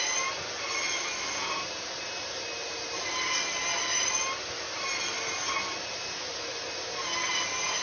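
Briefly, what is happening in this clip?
Plunge router running on a slab-flattening jig.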